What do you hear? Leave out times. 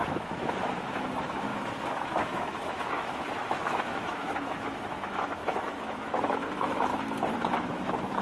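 A car driving slowly over a rough dirt and gravel road: a steady rumble of tyres on stones, with many sharp knocks and rattles as it jolts over the bumps.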